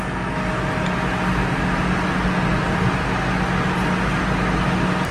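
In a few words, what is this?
ship machinery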